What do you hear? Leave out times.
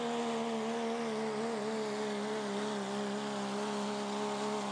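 Modified Cummins inline-six diesel in a Dodge Ram pulling truck, held wide open at high revs under full load while it drags the pulling sled. The engine note is loud and nearly constant, wavering slightly through the pull.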